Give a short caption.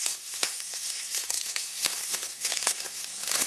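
Crumpled newspaper packing rustling and crinkling in a cardboard box as a hand digs through it, in an irregular run of crackles with a few louder crunches.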